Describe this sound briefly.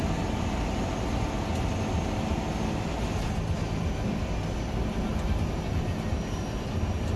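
Steady engine and tyre rumble heard inside a vehicle's cab while it drives at highway speed, a low, even drone with no sudden events.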